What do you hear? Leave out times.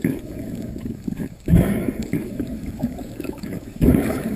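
Water gurgling and sloshing around a speargun-mounted camera, broken by irregular knocks and splashes as the speargun and shooting line are handled.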